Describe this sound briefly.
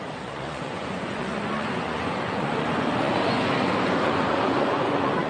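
Street traffic.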